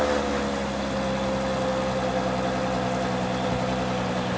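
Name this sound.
car engine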